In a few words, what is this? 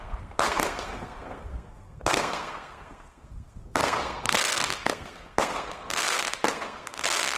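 fireworks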